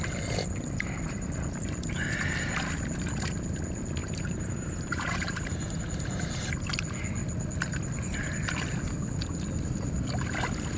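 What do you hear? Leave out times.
Sloshing and splashing of muddy paddy water as rice seedlings are pulled up by hand from a nursery bed.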